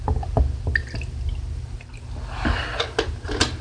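A few faint clicks of a glass being handled, then a short breathy rush with more clicks about three seconds in.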